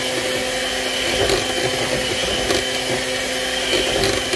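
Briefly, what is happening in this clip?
Electric hand mixer running steadily, its beaters whisking chocolate cake batter in a bowl, with a few faint clicks.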